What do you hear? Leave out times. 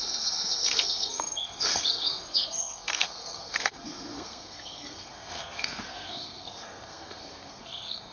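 Camera shutter clicking in sharp single clicks and quick pairs, scattered through, over small birds chirping and singing.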